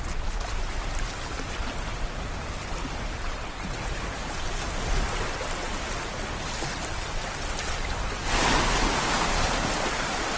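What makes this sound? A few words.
sea waves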